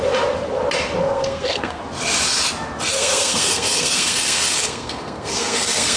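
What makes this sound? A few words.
spray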